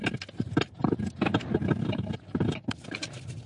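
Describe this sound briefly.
A screwdriver scraping and tapping against the rusty front wheel hub of a Mazda Bongo, working at the ABS sensor that has swollen and stuck in its bore: an irregular run of metal scrapes and clicks.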